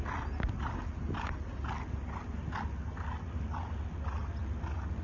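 Horse cantering on a sand arena, its strides sounding in a steady rhythm. Two sharp knocks come about a half and one and a half seconds in, the second louder.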